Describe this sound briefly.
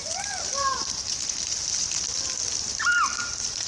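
Children's short high-pitched cries and calls while playing in snow.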